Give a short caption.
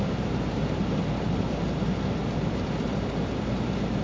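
Air conditioner running steadily: an even low rumble with a fainter rushing hiss of airflow above it, unchanging throughout.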